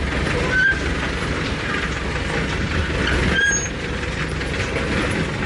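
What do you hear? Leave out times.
Diesel engine of a JCB 3DX Super backhoe loader running.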